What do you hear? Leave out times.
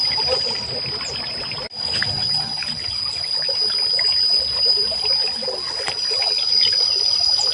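Water trickling and splashing from the spouts of a tiered stone garden fountain into its basins, with a steady high-pitched insect drone over it.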